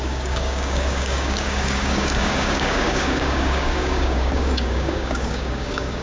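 Eating sounds: short light clicks of plates and mugs and some chewing, over a steady low hum and a rushing noise that builds through the middle and fades again.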